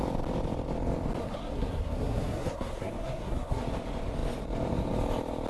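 Bajaj Pulsar NS200's single-cylinder engine running at a steady cruise, heard from the rider's seat with wind buffeting the microphone.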